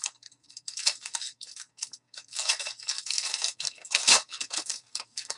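Plastic trading-card pack wrappers being torn open and crinkled by hand, with cards sliding against each other: a string of short rustles, a longer tearing stretch in the middle and the sharpest rip about four seconds in.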